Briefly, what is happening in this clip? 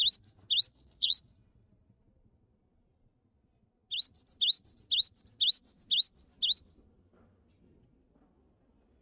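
Cinereous tit (gelatik batu) singing.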